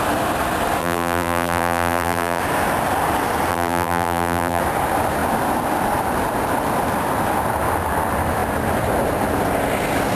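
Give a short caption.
Steady, even roar of city street traffic.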